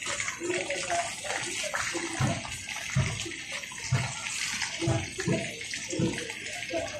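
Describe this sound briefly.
Chorizo sausages frying in hot oil in a metal pan.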